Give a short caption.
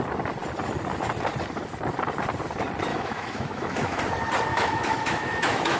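Passenger train running, its wheels clicking over rail joints.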